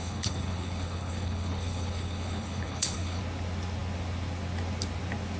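Parts of a strong-magnet metal fidget slider clicking together as they are worked back into place: three sharp clicks, the loudest about two and a half seconds in and a faint one near the end, over a steady low hum.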